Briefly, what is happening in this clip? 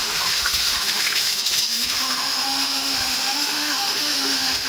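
Water pouring steadily from a pipe spout into a basin, splashing as it lands: a continuous rushing sound.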